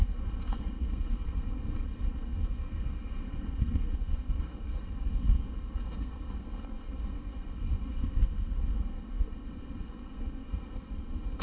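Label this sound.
gunshot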